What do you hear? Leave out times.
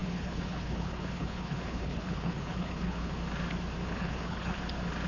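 Window air conditioner running with a steady low hum and fan noise, with a few faint clicks of a fork on a plate.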